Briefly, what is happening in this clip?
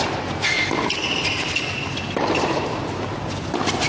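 A long tennis rally on a hard court.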